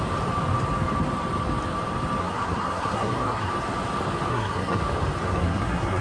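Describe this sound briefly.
Toyota Tacoma rolling slowly down a dirt and gravel road: a steady low rumble of tyres over gravel and loose stones, with a faint steady whine and an occasional small click.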